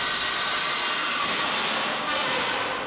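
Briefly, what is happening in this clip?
Handheld electric grinder working on the steel deck plate.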